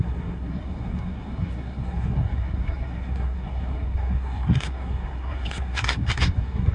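Steam locomotive moving slowly in the distance: a steady low rumble, with a run of five short sharp bursts about four and a half seconds in.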